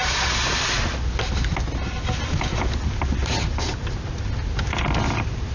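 Screwdriver and ring-terminal wires scraping and clicking against an inverter's terminal block as the ground wire is screwed down, with scratchy bursts near the start and again about four and a half seconds in, over a steady low hum.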